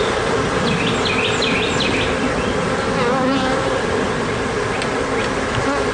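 Honeybees from a nuc colony buzzing in a steady hum while a frame covered in bees is lifted out and set into a hive.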